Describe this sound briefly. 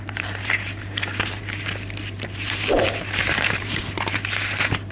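Paper instruction manuals and leaflets rustling and crinkling as they are leafed through and handled, with two soft knocks.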